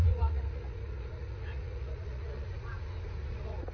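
A deep low thump right at the start, then a steady low hum under faint, scattered voices.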